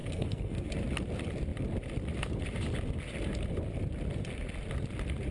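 Mountain bike rolling over a stony dirt track: a loud, steady rumble of tyres on gravel with wind buffeting the microphone, and sharp clacks now and then as the bike rattles over stones.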